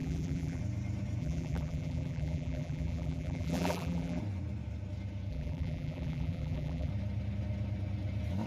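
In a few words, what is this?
V8 engine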